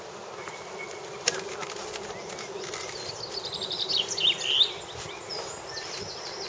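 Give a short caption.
A steady buzzing hum runs throughout.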